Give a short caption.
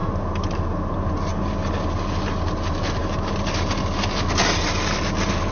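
Steady hum of a car idling, heard inside the cabin.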